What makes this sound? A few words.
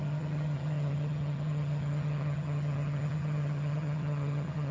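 tractor engine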